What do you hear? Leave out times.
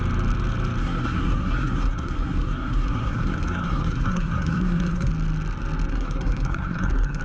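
Honda NT700V Deauville's V-twin engine running steadily under way, over a heavy low rumble.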